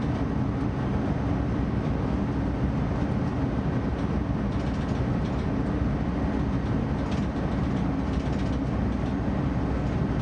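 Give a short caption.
DB Class 633 PESA Link diesel multiple unit on the move: a steady, unbroken train running noise with most of its weight in a low drone of engine and wheels on rail.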